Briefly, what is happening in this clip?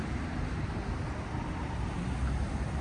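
City street traffic: a steady rumble of road vehicles.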